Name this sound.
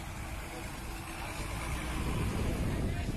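bus engine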